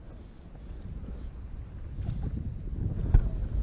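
Wind rumbling on the microphone in a small boat on open water, with a single sharp knock about three seconds in.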